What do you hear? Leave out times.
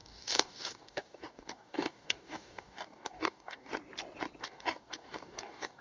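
A person biting into and chewing a raw green onion (daepa) stalk.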